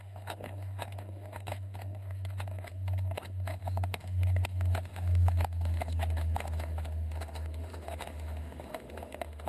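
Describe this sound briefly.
Handling noise from a GoPro housing strapped to a dog walking in snow: irregular knocks, clicks and rubbing as the camera jostles against its fur.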